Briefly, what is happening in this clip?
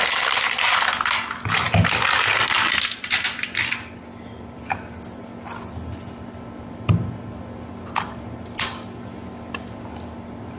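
Plastic bag crinkling and rustling in repeated bursts as it is handled and opened.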